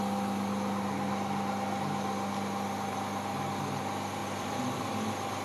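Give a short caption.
2003 International 4400 bucket truck's engine running steadily at idle, driving the hydraulic pump as the aerial boom is raised and extended: a steady hum with a fainter whine. A brief hiss comes in late on.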